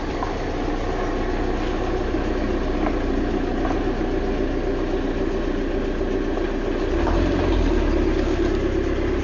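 Steady low hum of a running motor vehicle engine, with its rumble growing louder about seven seconds in.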